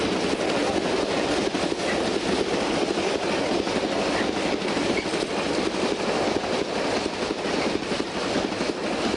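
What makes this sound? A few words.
freight train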